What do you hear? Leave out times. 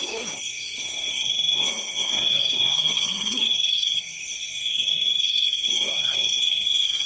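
Night chorus of frogs and insects.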